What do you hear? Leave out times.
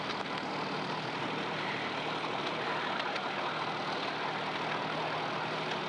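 Ride-on miniature GP40-outline locomotive on 7¼ inch gauge track running steadily. Its engine hums low under a constant rushing noise of the train moving along the rails, heard from the carriage right behind it.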